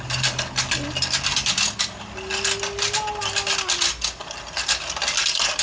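Toy fishing game's motorised plastic pond turning with rapid, irregular clicking and rattling, while plastic fishing rods tap against the fish.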